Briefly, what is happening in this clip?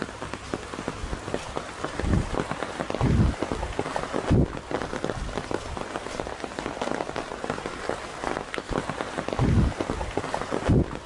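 Steady heavy rain drumming on an open umbrella overhead: a dense run of drop impacts, with a few louder thuds scattered through it.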